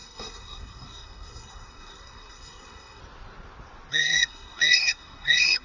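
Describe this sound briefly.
Bald eagle calling.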